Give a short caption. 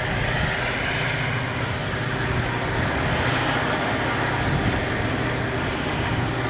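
Diesel-electric freight locomotives running in the distance, a steady low drone with a haze of noise.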